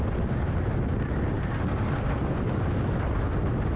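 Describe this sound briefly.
CCI wooden roller coaster train running at speed over its wooden track: a loud, steady rumble with many rattling clacks from the wheels, and heavy wind on the microphone.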